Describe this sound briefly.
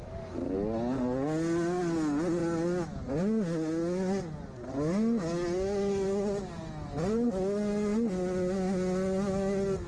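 85cc two-stroke motocross bike engine racing, its note climbing and dropping again and again as the rider accelerates, shifts and rolls off the throttle, heard from the rider's helmet camera.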